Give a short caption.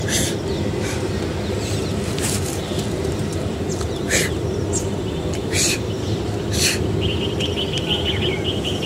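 Birds calling over a steady low background hum.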